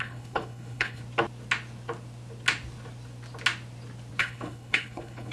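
Hand screwdriver driving screws to fix a cabinet door's hinge, giving a series of irregular sharp clicks, about two a second, over a steady low hum.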